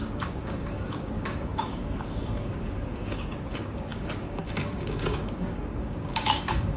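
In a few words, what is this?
chewing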